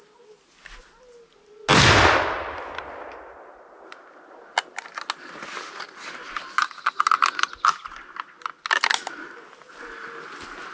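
A single gunshot about two seconds in, a hunter's shot at a wild boar, echoing and dying away over about two seconds; afterwards a run of quieter clicks and rustles.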